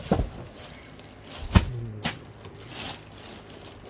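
Clear plastic garment bag rustling and crinkling as a bagged jacket is handled, with a few sharp clicks and taps in the first half.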